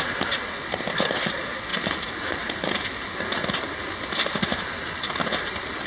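Footsteps in soft snow: short, irregular crunching steps, about three a second, from hikers climbing a snowy trail.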